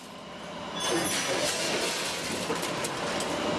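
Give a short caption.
Multi-head weigher running with dry fusilli pasta: a fast, continuous clatter of pasta rattling through the stainless-steel weigh hoppers.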